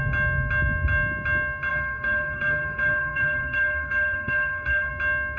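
Railroad grade-crossing bell ringing steadily at about three strikes a second, over the low rumble of a train.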